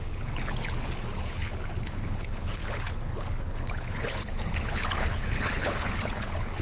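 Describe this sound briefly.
Muffled underwater rumble of water moving around a submerged camera.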